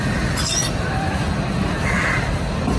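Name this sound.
spoon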